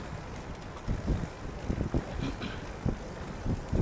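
Recumbent racing trike riding along wet pavement: steady tyre and drivetrain noise with wind buffeting the microphone, and several short low bumps.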